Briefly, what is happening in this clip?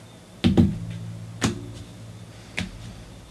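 Sharp clicks and taps of trading cards being handled on a table, about seven in all.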